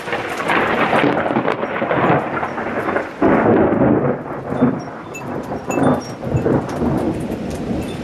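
Thunder: a clap that breaks in suddenly, then rolls on in several loud surges of rumble before easing off slightly near the end.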